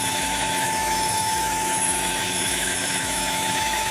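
Deerma CM800 handheld dust mite vacuum cleaner running: a loud, steady motor whir with a high whine on top and a low pulsing about twice a second.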